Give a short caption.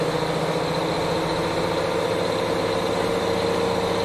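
KiHa 40 diesel railcar running, heard from inside the car: a steady diesel engine drone with wheel and rail noise.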